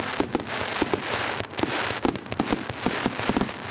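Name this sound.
firework cake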